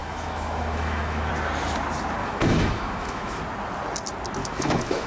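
Volkswagen Tiguan car door shut with one loud, solid slam about halfway through, followed near the end by two lighter clunks as the rear door is handled and opened. A low steady hum fades out just before the slam.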